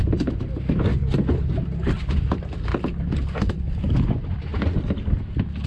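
A small fish flopping on a rubber deck mat: a quick, irregular run of slaps and taps. Underneath, the boat's engine runs with a steady low hum.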